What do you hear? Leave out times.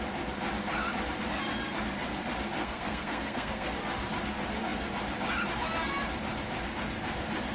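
Large sawmill band saw machinery running steadily: a constant hum over a fast, low rhythmic throb.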